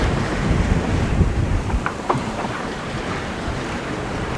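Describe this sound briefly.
Wind buffeting the microphone on an open sailboat deck over the rush of rough, breaking ocean waves.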